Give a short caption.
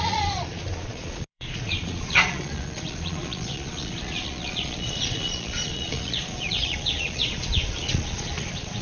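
Birds chirping with many short, quick calls over steady outdoor background noise.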